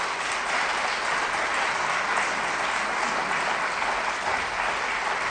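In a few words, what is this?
applause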